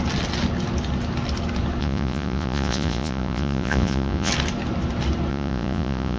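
Steady whoosh and hum of a commercial kitchen exhaust hood running, with a faint light knock about four seconds in.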